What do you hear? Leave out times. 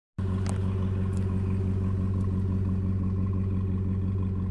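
GMC pickup truck engine starting up and running at a raised idle.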